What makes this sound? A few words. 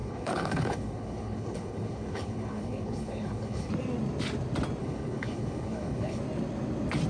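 shopping cart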